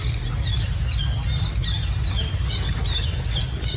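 A string of short high chirps, several a second, over a steady low rumble.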